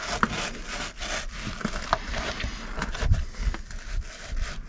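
Fillet knife sawing back and forth between the skin and flesh of a Spanish mackerel fillet, in repeated short scraping strokes against the cutting board, with a few light knocks.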